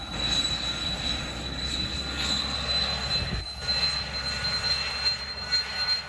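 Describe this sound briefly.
Embraer Phenom 300 business jet's twin turbofan engines.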